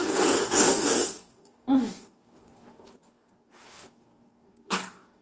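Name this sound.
noodle slurping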